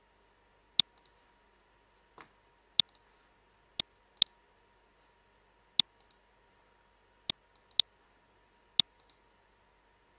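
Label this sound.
computer mouse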